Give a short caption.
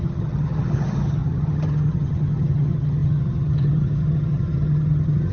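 Motorcycle engine idling at a steady pitch at walking pace in stopped traffic.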